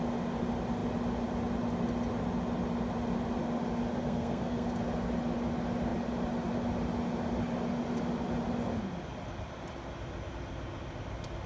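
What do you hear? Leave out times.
A vehicle engine runs with a steady drone and a strong hum.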